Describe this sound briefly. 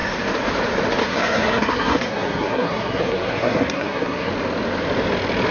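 Amtrak passenger train moving away down the track: a steady, loud rumble and clatter of wheels on rail.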